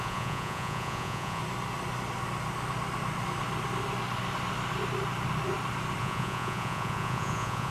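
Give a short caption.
Farm tractor engine running steadily as it works along the crop rows, a constant low drone.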